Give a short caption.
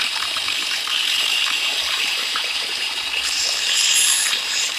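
Angle grinder's abrasive disc grinding against a steel adjustable wrench: a loud, hissing grind that swells and eases again several times, with the grinder's motor hum underneath.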